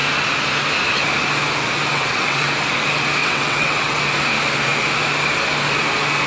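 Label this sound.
machine drone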